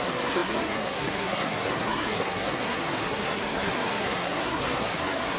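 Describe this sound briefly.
Mountain stream water rushing over a rock shelf and weir: a steady, loud rush of flowing water.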